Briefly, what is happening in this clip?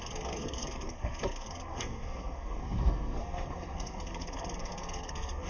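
Fishing reel clicking rapidly as a hooked catfish is fought on the rod.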